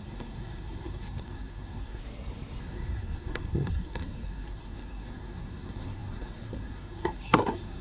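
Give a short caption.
Outdoor background with faint bird chirps.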